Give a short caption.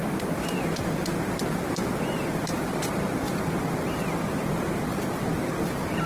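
Magellanic woodpecker pecking at a tree branch.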